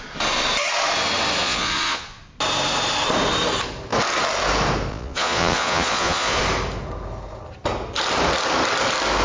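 Power drill running in about five bursts of one to two seconds each with short pauses, working into the sheet-metal garage door and lock bracket to drill holes for sheet metal screws.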